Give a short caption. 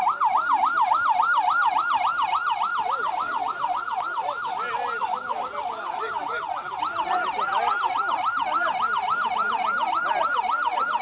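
Police car siren on a fast yelp.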